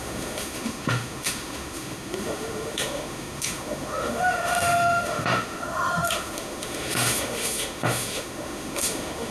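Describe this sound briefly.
Forks clicking and scraping on steel plates as two people eat, in scattered sharp ticks.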